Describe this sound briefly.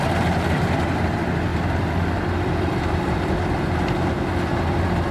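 Kubota DC-105X tracked combine harvester running steadily while cutting rice, a loud, even engine hum that eases slightly as the machine moves off.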